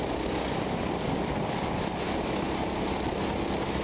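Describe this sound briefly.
Go-kart engine running hard at race speed, heard from on board the kart, loud and steady, with its note drifting up and down as the throttle changes through the corners.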